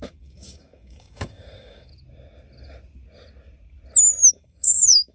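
Lemongrass-blade squirrel call, sounded by sucking air past a lemongrass leaf held under the lip: after a quiet start, three loud, high squeaks about half a second each, each falling in pitch, imitating a squirrel.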